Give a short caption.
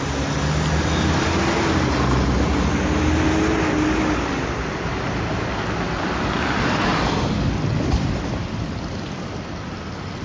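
Street traffic.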